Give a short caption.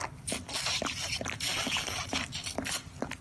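Border collie licking her newborn puppy clean: a run of wet licking and smacking clicks.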